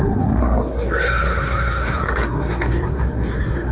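A woman making low, breathy growling snores to voice the sleeping dragon. A single soft click from handling the book's pages comes a little after two seconds in.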